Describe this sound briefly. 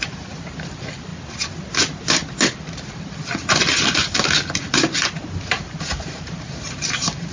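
A deck of tarot cards being shuffled by hand.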